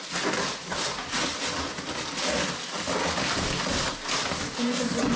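Cardboard box flaps and a styrofoam packing insert being pulled, scraped and rubbed by hand while working a heavy dumbbell set loose: a continuous run of scratchy rustles and scrapes.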